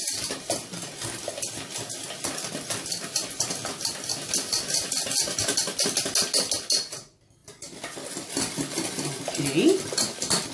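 Wire whisk beating eggs and sugar in a stainless steel bowl: rapid, even clicking of the wires against the metal, broken by one brief cut-out about two thirds of the way through. The sugar is being whisked into the eggs to dissolve it, the start of a pastry cream.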